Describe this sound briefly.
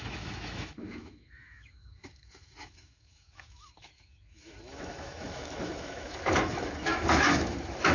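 Tractor-driven wheat thresher and tractor engine running in a steady mechanical drone.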